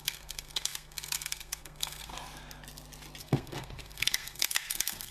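Crackling and tearing of strong screen adhesive as a metal pry tool peels the cracked front glass of a Lenovo Tab E7 tablet away from its LCD, with many small clicks and a sharper crackle about three and a half seconds in.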